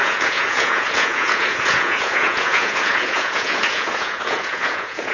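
Audience applauding: a dense, steady clatter of many hands clapping, fading away near the end.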